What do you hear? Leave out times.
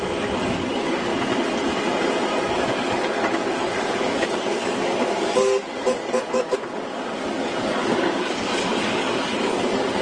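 A 7.5-inch gauge ride-on miniature train running steadily along its track, with a constant noise of wheels on rail.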